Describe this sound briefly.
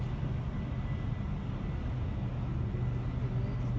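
Steady, loud machinery hum with a constant thin high whine, from equipment running beside a stalled train in a railway tunnel.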